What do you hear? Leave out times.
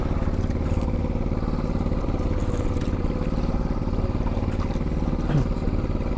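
Small fishing boat's engine running steadily at an even speed.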